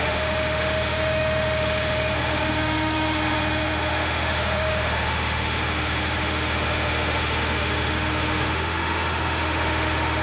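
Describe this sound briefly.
Massey Ferguson 260 tractor's three-cylinder diesel engine running steadily while the tractor is driven.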